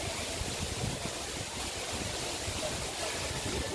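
Steady rush of flowing water, with wind rumbling on the microphone.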